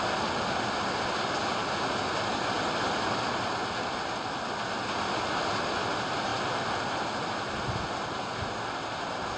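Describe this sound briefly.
Heavy rain pouring steadily in a thunderstorm, a dense, even hiss.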